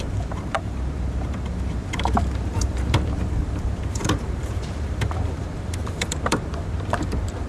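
Plastic electrical connectors being pushed onto a brake light switch under a car's dashboard: scattered small clicks and knocks of plastic, with wires rattling, over a low steady hum.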